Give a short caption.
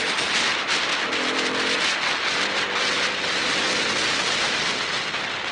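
Enduro motorcycle engine revving up and down as the bike rides a trail.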